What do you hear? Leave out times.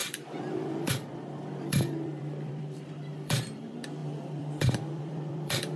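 Hammer striking metal in a truck axle repair.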